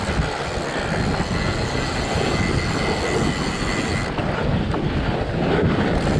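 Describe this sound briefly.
Ride noise picked up by a handlebar-mounted camera on a fat bike rolling down a snowy trail: the rumble of the tyres over packed snow and wind buffeting the microphone, with scattered knocks and rattles from the bike over bumps.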